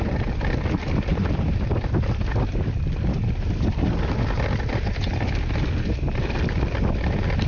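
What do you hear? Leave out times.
Mountain bike rolling downhill on a dirt singletrack, with wind buffeting the microphone as a steady low rumble and many small rattles and clicks from the bike and tyres on the trail.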